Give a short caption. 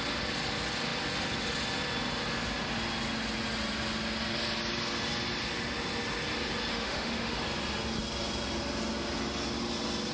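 Class 55 Deltic diesel locomotive's Napier Deltic two-stroke engines running steadily as the train moves, a continuous thrash with constant pitched whine and hum.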